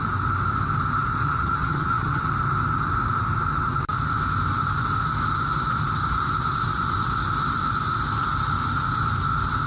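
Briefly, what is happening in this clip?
Brood X periodical cicadas in a dense, steady chorus: a continuous high droning buzz from many males calling to attract mates.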